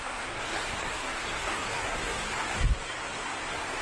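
Heavy rain falling steadily, an even hiss. One dull low thump nearly three seconds in.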